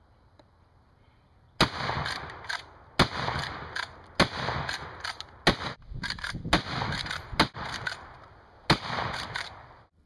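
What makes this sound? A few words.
shotgun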